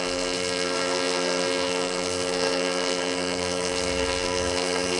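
AC TIG welding arc on aluminum buzzing steadily, an even electrical hum with no break.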